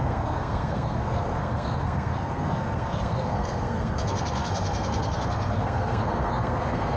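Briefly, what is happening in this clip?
Steady low hum and hiss of outdoor background, with many short, faint, high chirps from birds scattered throughout.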